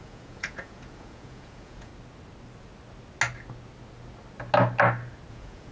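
Light clicks and sharp knocks from small tools and RC shock parts being handled on a work table, with two loud knocks in quick succession about four and a half seconds in.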